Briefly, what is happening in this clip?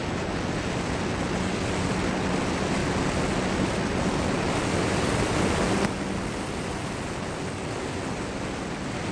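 Onboard sound of a ParkZone T-28 Trojan RC model plane in flight: the electric motor and propeller hum steadily, their pitch shifting a little, under heavy wind rush over the onboard microphone.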